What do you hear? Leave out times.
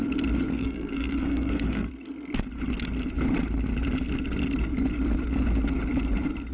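Mountain bike being ridden on a trail, heard through a GoPro: loud rushing noise with a steady hum and frequent rattles and knocks from the ride.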